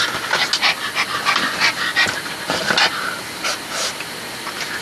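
Pomeranian panting, with irregular short scuffs and clicks from her claws catching on a blanket.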